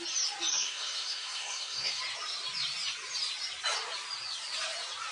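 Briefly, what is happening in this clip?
Forest ambience: many birds chirping in quick high notes throughout.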